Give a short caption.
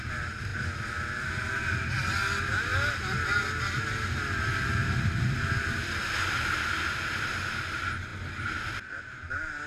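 Small dirt bike and quad engines, heard through a helmet-mounted camera.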